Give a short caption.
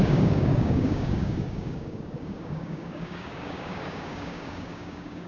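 Surf and wind.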